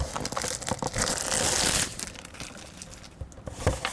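Packaging of a Topps Archives Signature Series card box crinkling and tearing as it is opened by hand, densest between about one and two seconds in. A single sharp tap comes near the end.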